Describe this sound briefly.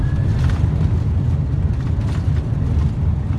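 Boeing 747-400 on its landing rollout heard from the flight deck: a loud, steady low rumble of the wheels on the runway and the engines as the jet decelerates after touchdown.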